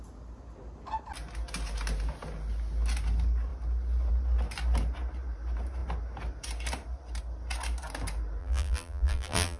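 Irregular light clicks and taps from a pet black-headed caique moving about on a floor and a plastic storage basket, sparse at first and more frequent from about one and a half seconds in, over a steady low hum.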